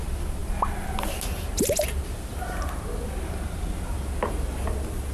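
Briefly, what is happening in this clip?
Liquid dripping and plopping.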